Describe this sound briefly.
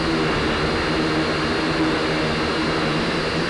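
A small engine or motor running steadily and loudly close to the microphone, its pitch wavering slightly.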